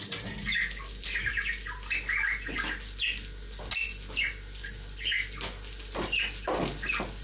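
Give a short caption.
Small pet birds in a cage chirping repeatedly in short calls.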